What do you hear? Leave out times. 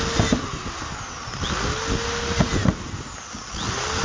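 Drill press boring pre-drill holes through a Kydex sheet into the plywood jig beneath.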